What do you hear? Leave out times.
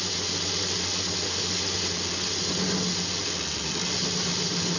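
Myford lathe running with a drill cutting into a spinning steel workpiece.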